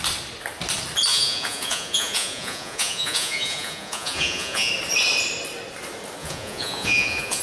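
Table tennis balls clicking irregularly off bats and tables across a sports hall with several tables in play, with short high squeaks now and then.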